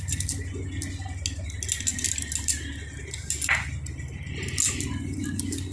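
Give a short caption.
Bangles clicking and clinking lightly against each other as a hand rubs a sugar scrub into the other hand and forearm, with soft wet rubbing of the paste on skin.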